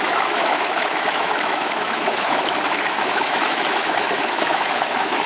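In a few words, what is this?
stream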